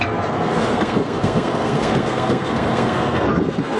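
Truck driving over rough harvested field ground, heard from inside the cab: the engine running under a steady, dense clatter of rattles and knocks from the cab and body jolting over the dirt.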